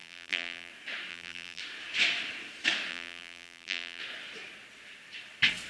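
Padel rally: the ball is served and struck back and forth by the rackets, bouncing off the court and its glass walls. It sounds as about six sharp pops at an uneven pace, each echoing in the big hall, with the loudest near the end.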